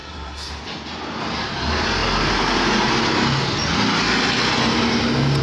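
A heavy motor vehicle's engine running, with a low rumble and a steady hiss that grow louder about two seconds in and stay loud.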